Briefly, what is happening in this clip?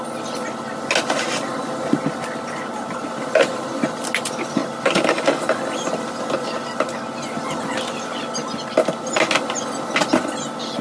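Scattered knocks, clunks and rustles of food packages and containers being handled and set onto kitchen cabinet shelves, over a steady hum.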